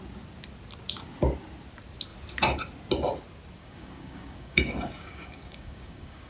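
Metal fork tapping and scraping on a ceramic plate: a few soft clinks spread through, the sharpest about four and a half seconds in with a short ring.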